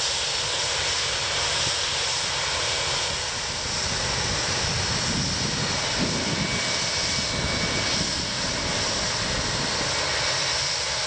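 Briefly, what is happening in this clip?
Airliner jet engines running, a steady high whine over a continuous roar.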